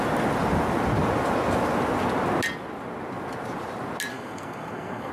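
Two sharp clinks of small glass cruets being handled on a table, each with a short ring, about a second and a half apart. They sit over a steady outdoor rushing background that drops away at the first clink.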